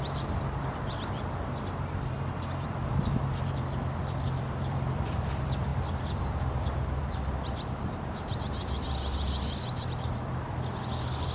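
Young barn swallows twittering on a wire: scattered short high chirps, then two dense bursts of rapid chirping near the end, the second as an adult swallow flies in to them, typical begging calls of fledglings being fed. A low steady hum underneath stops about nine and a half seconds in.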